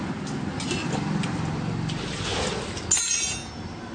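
A low rumble, then a short loud rushing noise about three seconds in. Near the end comes the first sharp slap of hands patting out roti dough between the palms.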